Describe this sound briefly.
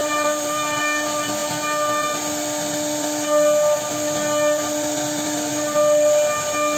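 CNC router spindle cutting into a wooden door panel: a steady whine with the hiss of the bit chipping wood, the whine breaking off briefly a few times.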